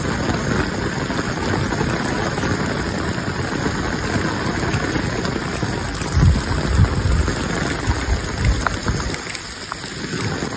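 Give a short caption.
Heavy rain falling steadily, pattering and splashing on a tiled terrace and the street below, with a few low thumps.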